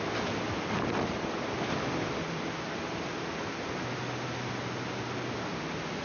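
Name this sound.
stream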